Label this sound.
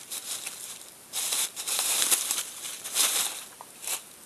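plastic tarp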